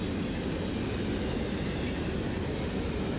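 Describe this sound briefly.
Freight train of empty double-stack container well cars rolling past close by: a steady rumble of steel wheels on the rails.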